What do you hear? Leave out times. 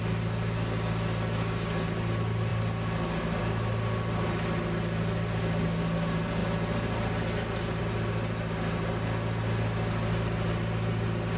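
Narrowboat's diesel engine running steadily, an even low drone that holds the same speed throughout.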